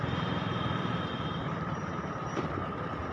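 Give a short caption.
Dense road traffic heard from a motorcycle.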